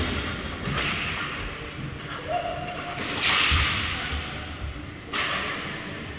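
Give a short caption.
Sharp knocks and thuds that ring on after each hit: puck and sticks striking the rink boards during hockey play.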